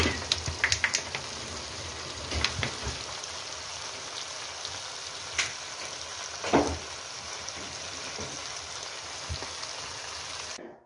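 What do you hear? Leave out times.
Meat pieces for karahi gosht sizzling and frying in a hot karahi at the finished stage, a steady hiss with a few short clicks and knocks.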